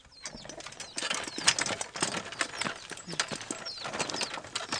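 A wheelchair pushed along a dirt track, with footsteps: a stream of irregular clicks and knocks from the wheels and frame rattling over the rough ground and from steps on the dirt.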